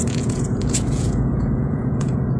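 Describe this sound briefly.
Steady engine and tyre noise inside a moving car's cabin, a low even hum with a few faint clicks.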